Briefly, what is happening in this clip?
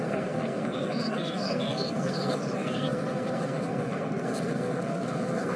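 Steady, quiet rushing noise like running water.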